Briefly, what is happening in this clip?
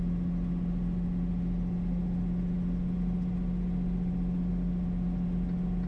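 Semi-truck's diesel engine and road noise: a steady low drone holding one pitch, as at a constant cruising engine speed.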